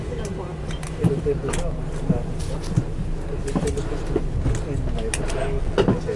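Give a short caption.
Boarding chatter in an ATR turboprop's cabin at the gate, engines not yet running: a low murmur of passengers' voices over a steady low hum, with a few sharp clicks and knocks scattered through it.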